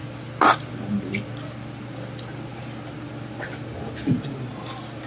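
Thin brittle shell of a longan fruit cracking sharply once as it is pressed open by hand, about half a second in. Faint clicks and soft chewing follow as the fruit is eaten.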